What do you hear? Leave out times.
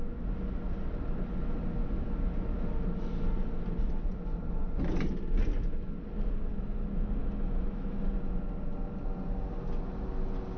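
Škoda 27Tr trolleybus under way, with a steady low running rumble and a constant electrical hum.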